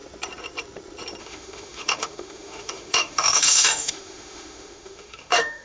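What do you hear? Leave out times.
Metal cookware clinking and scraping around a lit Trangia spirit burner.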